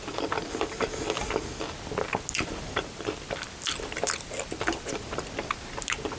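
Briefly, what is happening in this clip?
Close-miked biting and chewing of crunchy sauced chicken wings: irregular sharp crunches of the crisp breaded skin, some much louder than others, over steady chewing.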